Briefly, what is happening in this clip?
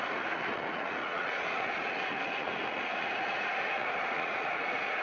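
Radio-controlled model jet's engine running at low, taxiing power: a steady rushing jet noise with no breaks.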